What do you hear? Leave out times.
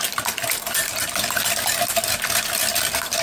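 Stainless wire balloon whisk beating egg and sugar in a glass bowl: fast, dense clinking of the wires against the glass with a light ringing tone.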